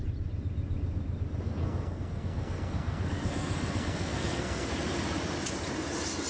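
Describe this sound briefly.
Amtrak passenger train passing close by.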